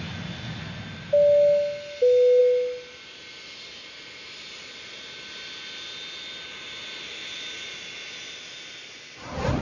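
Steady jet airliner engine noise with a thin high whine running through it. About one and a half seconds in, a loud two-note chime sounds, the second note lower. Near the end a short whoosh sweeps past.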